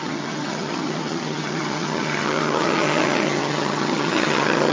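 Steady engine noise in the background, growing louder over the second half.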